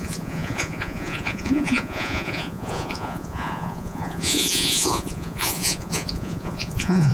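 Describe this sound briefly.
Close-miked eating.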